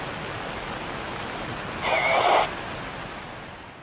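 Steady rain falling, an even hiss, with a brief louder cry-like sound with a wavering pitch about two seconds in. The hiss fades down near the end.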